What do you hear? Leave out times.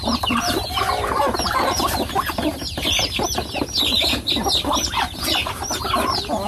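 Chickens at a feed tray clucking, with a constant stream of high, quick, falling peeps from young birds over the lower clucks.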